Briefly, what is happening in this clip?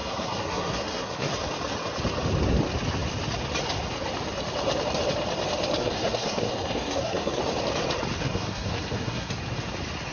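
Steel wheels of a pedal rail bike (vélorail) rolling along the rails, a steady rumble and rattle with a few sharp clicks.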